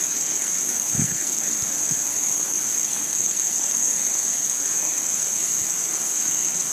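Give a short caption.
Insect chorus, a faint, steady, high-pitched chirring that never pauses, with three brief soft knocks spread through it.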